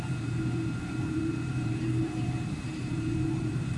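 Steady low mechanical hum heard from inside a Boeing 787's cabin during de-icing, holding a constant low tone with a rumble beneath it.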